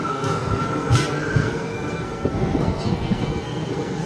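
Train rumbling along the rails with a thin, steady high-pitched squeal of wheels on track running over it, and one sharp clank about a second in.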